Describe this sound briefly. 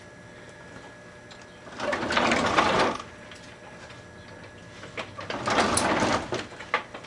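700-watt Rival microwave oven running.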